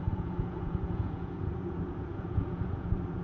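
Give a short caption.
Lo-fi cassette recording of a live set: a steady droning, hum-laden sound with held tones.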